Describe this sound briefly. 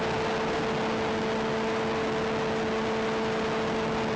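Steady hiss with a constant buzzing drone, unchanging throughout: the in-flight audio of an FPV Sky Surfer glider cruising with its electric pusher motor at steady throttle.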